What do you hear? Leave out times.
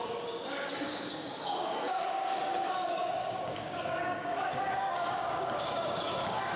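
Live gym sound of a basketball game: a ball bouncing on the hardwood court amid players' and spectators' voices, echoing in a large hall.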